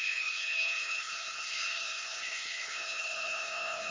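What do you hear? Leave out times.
DCA electric plunge router running at speed and cutting a circular recess into a pine disc: a steady high-pitched motor whine over a rushing hiss.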